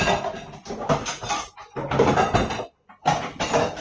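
Washing up at a kitchen sink: loud stretches of water and handling at the sink, in four spells with short breaks between them.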